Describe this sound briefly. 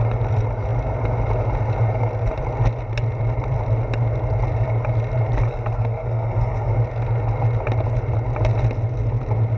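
Steady low rumble of wind and road vibration picked up by a handlebar-mounted GoPro Hero 4 on a moving bicycle, with a few faint clicks scattered through it.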